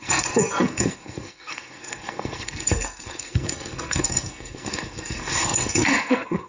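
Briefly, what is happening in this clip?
Two small dogs, a jackapoo and a jackchi, play-fighting on a leather sofa: growls and scuffling come in irregular bursts with short pauses between.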